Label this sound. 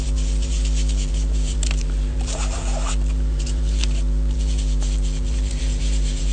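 ink rubbing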